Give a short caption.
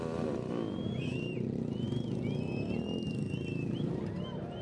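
Motorcycle engines revved hard over and over during stunt riding.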